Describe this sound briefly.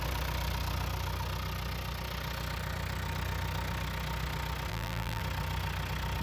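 Street sweeper's John Deere 4039 four-cylinder turbo diesel running steadily.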